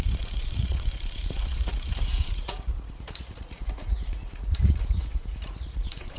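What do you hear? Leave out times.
Shimano 105 road-bike drivetrain cranked by hand on a workstand, the chain running over the chainrings and an 11-40 cassette while the gears are shifted through.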